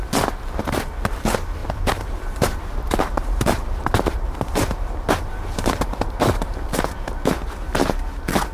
sonopoetic path, Maribor, Slovenia - walking poem
snow, steps, spoken words, bells